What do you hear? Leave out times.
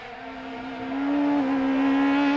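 A rally car's engine runs hard as the car approaches.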